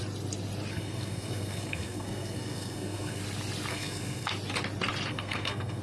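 Sprite poured from a plastic bottle onto raw chicken pieces in a bowl: a steady, faint pouring sound. A few short clicks and knocks follow about four seconds in.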